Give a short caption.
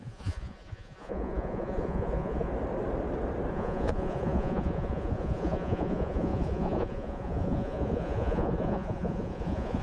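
Wind rushing over the microphone and rumble from a mountain bike rolling along a dirt trail.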